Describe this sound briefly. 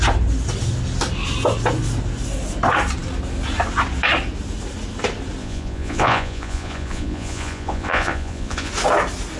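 Paper pages of a large bound logbook being turned by hand: a series of short, irregular page flaps and rustles, a few of them louder.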